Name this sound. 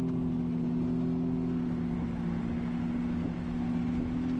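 UTV engine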